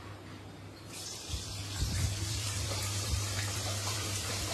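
Boiled chicken pieces going into hot oil in a pan: a sizzle starts suddenly about a second in and continues as a steady hiss, with a few low knocks as pieces go in, over a steady low hum.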